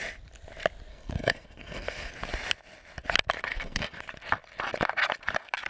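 Irregular scraping and sharp clicks on an underwater camera as a crayfish's claws grab and scratch at it, in dense clusters through the middle and latter part.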